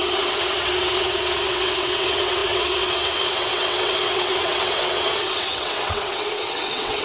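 Table saw running steadily with a constant whine while ripping pine boards to width. A low rumble under the cut fades about four and a half seconds in, and two dull knocks follow near the end.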